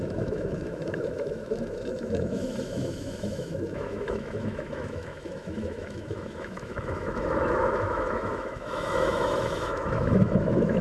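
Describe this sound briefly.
A scuba diver breathing through a regulator underwater.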